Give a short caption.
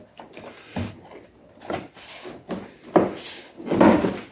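Hard plastic trim of an Audi A4 B6's water-box cover being handled and pressed back into place: irregular knocks, clunks and scraping.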